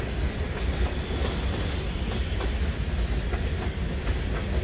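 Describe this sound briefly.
Freight cars of a mixed freight train rolling past steadily: a constant low rumble with the clack of wheels over the rails.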